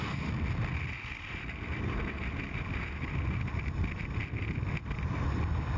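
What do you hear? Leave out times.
Wind blasting across a helmet camera's microphone during a skydive.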